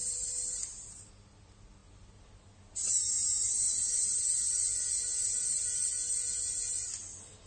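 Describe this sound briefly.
Electric precision screwdriver whirring as it backs out the two Phillips screws of an airsoft motor's end bell, in two steady runs.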